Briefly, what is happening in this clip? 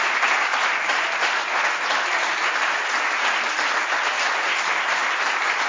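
Audience applauding, breaking out at once and holding steady.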